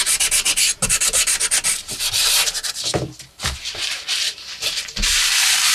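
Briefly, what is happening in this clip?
Sanding sponge rubbed rapidly back and forth along a steel pruning-saw blade, a long run of quick scraping strokes.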